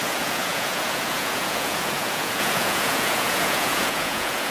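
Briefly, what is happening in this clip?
Fast mountain stream rushing over rocks and a small cascade, a steady rush of water.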